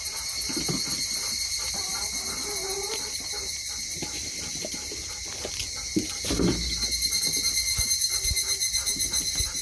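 Chickens clucking softly, over a steady high-pitched buzz that pulses rapidly through the second half.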